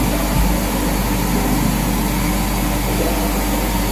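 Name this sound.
shower water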